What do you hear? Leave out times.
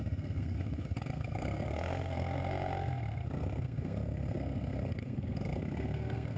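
Quad-bike (ATV) engines: one running steadily close by while another is revved up and down in repeated bursts as it claws up a steep dirt climb.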